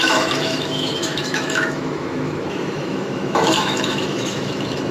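Water poured from a steel tumbler into a stainless steel pot, splashing onto the water already in it; a second glassful starts pouring about three and a half seconds in.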